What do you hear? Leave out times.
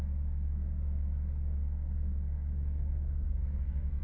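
Heavy diesel truck engine running with a steady, deep drone.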